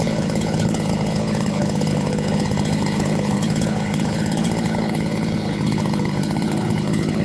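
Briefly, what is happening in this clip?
Small two-stroke petrol engine of a large-scale RC car running steadily at an unchanging speed.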